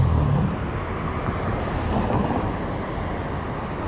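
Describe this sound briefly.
Road traffic: cars and a pickup drive past close by, over a steady rush of tyre and engine noise.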